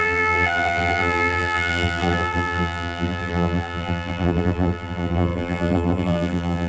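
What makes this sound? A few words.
siren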